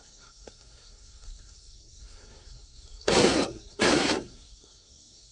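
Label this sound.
power drill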